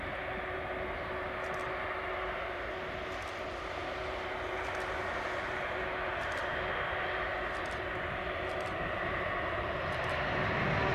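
Airbus A321neo jet airliner on short final and landing: a steady jet rush with a faint low hum, growing louder as it nears. Near the end, as the main wheels touch the runway, a whine sets in and rises in pitch.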